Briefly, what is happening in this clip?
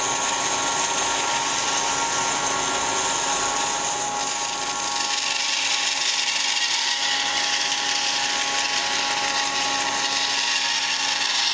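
Bandsaw running steadily and cutting through a thick end-grain hardwood butcher block, the motor tone held under the hiss of the blade in the wood.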